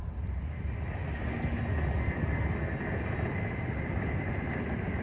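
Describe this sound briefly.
Running noise of a moving passenger train.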